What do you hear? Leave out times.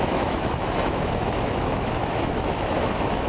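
Heavy wind rush and road noise on a camera mounted on the outside of a moving car at speed.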